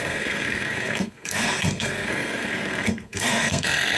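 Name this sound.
rotary dial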